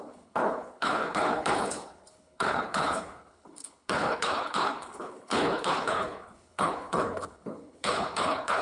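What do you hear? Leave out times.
Round wooden carver's mallet striking the handle of a carving gouge driven into cherry wood: sharp knocks in quick runs of several blows with short pauses between the runs, each blow cutting out a chip.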